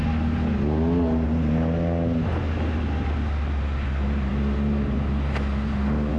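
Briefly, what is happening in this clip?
Can-Am Spyder F3's three-cylinder engine running on the road, its pitch climbing and dropping back several times as it accelerates and shifts, over a steady low drone.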